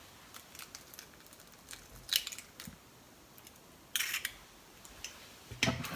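Light kitchen handling sounds as a raw egg's cracked shell is pulled apart over a stainless steel bowl: scattered faint clicks, then a brief crackle of shell. Near the end comes a louder noisy rustle or rush lasting about a second and a half.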